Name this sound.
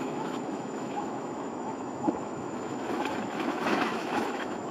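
insects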